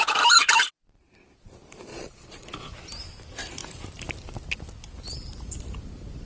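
A cat's loud meow, rising in pitch and then held, cut off abruptly about half a second in. After it, faint outdoor background with a few soft high chirps and ticks.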